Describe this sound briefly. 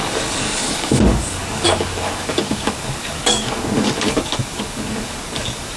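Caravan TV aerial mast being turned and pushed down into its low position by hand: scattered light clicks and knocks.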